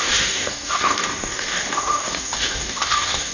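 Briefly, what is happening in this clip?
Insects trilling steadily at a high pitch.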